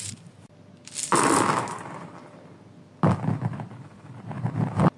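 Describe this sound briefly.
Handfuls of small hard toys and beads clattering onto a hard floor, played backwards, so each scatter swells up and cuts off sharply.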